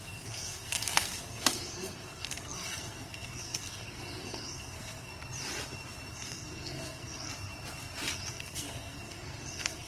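Outdoor ambience of a small bird giving short high chirps, repeated about once or twice a second, over a steady high-pitched whine, with two sharp clicks about a second in.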